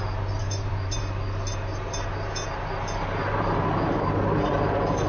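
Super Puma military helicopter flying overhead: a steady low rotor and turbine drone that grows louder as it comes closer in the second half.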